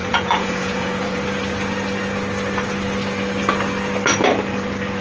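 Metal ladle clinking against a metal kadhai of simmering carrot halwa. There are a few light clinks near the start and two louder ones a little after four seconds in, over a steady faint hum.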